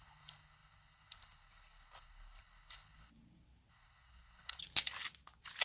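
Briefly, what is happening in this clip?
Hands squishing and pressing glossy slime, making scattered sticky clicks and crackling pops.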